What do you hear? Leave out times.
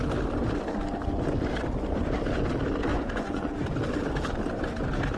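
Mountain bike riding down a dirt bike-park trail: tyres on dirt and the bike rattling over bumps, with wind rumbling on the microphone.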